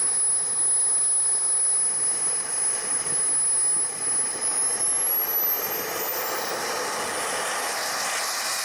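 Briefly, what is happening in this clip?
Small turbine engine of a radio-controlled model jet spooling up for takeoff.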